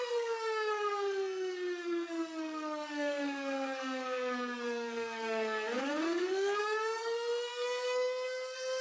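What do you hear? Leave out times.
Darley 3V8 civil defense siren sounding a wail test. Its pitch climbs quickly.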